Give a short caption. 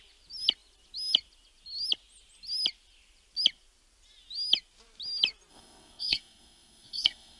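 Golden eagle calling.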